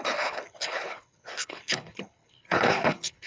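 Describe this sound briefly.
A kitchen knife knocking and scraping on a wooden cutting board while raw sea cucumber is sliced and the pieces are scraped off.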